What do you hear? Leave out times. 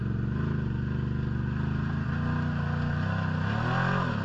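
ATV engine running close by, heard from the machine itself, revving up and down in bursts as it works through mud.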